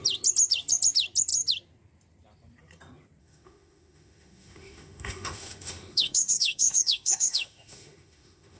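Cinereous tit (gelatik batu) singing: two bursts of rapid, sharp whistled notes, each note sliding down in pitch, about six or seven notes a burst, about half a second in and again about six seconds in. Soft rustling from the bird moving in its cage comes just before each burst.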